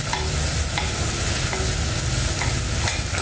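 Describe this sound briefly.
Whole prawns with garlic sizzling and frying in a stainless steel pot, a splash of fish sauce added to them, while wooden chopsticks stir and turn them. Steady frying hiss, with scattered light clicks of the chopsticks against the pot.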